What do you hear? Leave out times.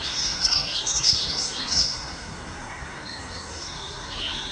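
Small songbirds singing.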